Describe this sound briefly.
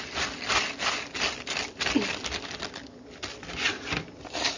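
Plastic bag crinkling and rustling as it is handled, with a few knocks and scrapes of plastic containers and lids.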